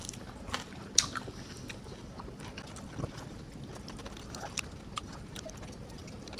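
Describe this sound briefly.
Biting into and chewing a crispy-coated fried chicken drumstick, with scattered sharp crunches and mouth clicks over a low steady hum.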